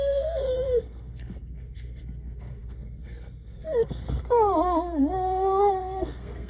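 A dog whining: a short whine at the start, then a longer whine of about two seconds from about three and a half seconds in, its pitch wavering and dipping.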